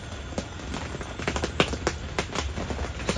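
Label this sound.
rain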